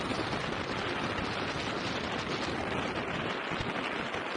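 Electric scooter riding on a concrete road: a loud, steady rush of knobby-tyre road noise and wind across the low-mounted camera's microphone.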